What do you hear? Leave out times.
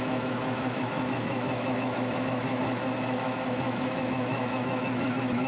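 Kuvings high-speed blender motor spinning up, running at a steady high pitch while blending soaked sea moss into gel.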